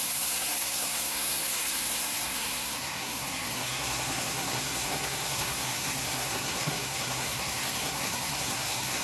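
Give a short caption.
Homemade bandsaw mill running with a steady drone, its blade sawing through teak wood with a hiss for long stretches.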